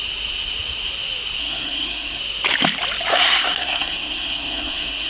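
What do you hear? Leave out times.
Handling and release of a common carp at the water's edge: scattered knocks and short splashy scuffles.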